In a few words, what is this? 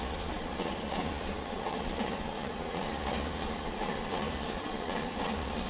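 freight train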